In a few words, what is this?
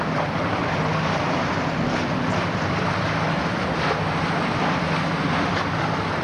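harbour ambience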